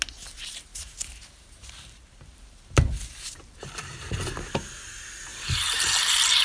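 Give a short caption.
Small clicks and one sharp knock as the brass boiler of a toy steam engine is handled.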